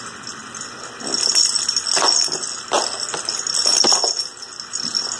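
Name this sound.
baby rattle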